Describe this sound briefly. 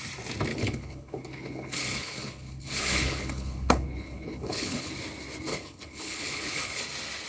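A new car-wash sponge squeezed, pressed and wrung by hand in foamy detergent water: irregular wet squelches and squishes of water and suds.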